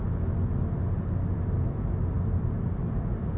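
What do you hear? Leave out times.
Vehicle driving at a steady speed: a constant engine hum under road and wind noise, with no change in pace.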